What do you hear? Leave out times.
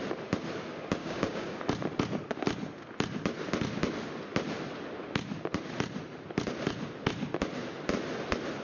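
Compound fireworks cake firing nonstop.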